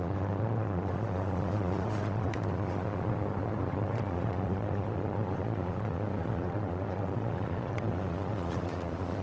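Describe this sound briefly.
Steady low drone of the lake freighter Joseph L. Block's diesel engines as it passes, under a constant rush of wind and river water, with a few faint high ticks.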